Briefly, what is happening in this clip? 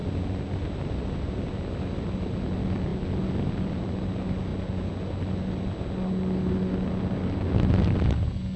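ParkZone Radian's electric motor and spinning propeller humming steadily, heard from a camera mounted on the plane, with air rushing past.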